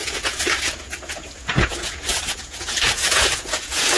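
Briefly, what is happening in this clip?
Plastic shrink-wrap crinkling as it is pulled off a boxed photobook set and the box is handled, with scattered small clicks and a couple of knocks.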